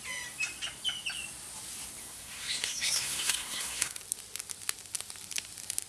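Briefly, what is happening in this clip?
Birds call in short whistled chirps.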